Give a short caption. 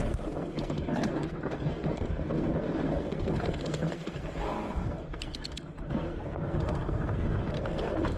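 Mountain bike rattling and clattering over a rocky trail: tyres rolling and knocking over rocks while the bike's frame and chain jangle, with many sharp clicks and knocks.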